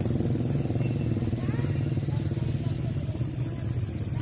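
Constant high insect drone with a steady low rumble underneath, and a couple of faint clicks near the end.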